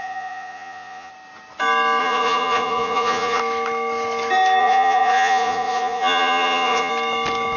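Bell-like chime tones, struck three times, each ringing several notes at once and fading slowly; an earlier chime dies away at the start.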